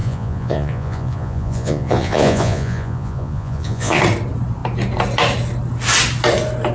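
A few short clunks and knocks as a motorcycle carburetor is worked against the surrounding frame and parts while it resists coming out, over a steady low hum.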